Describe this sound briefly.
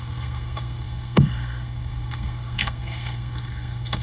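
Hands handling small paper cut-outs on a craft desk: faint light ticks and taps.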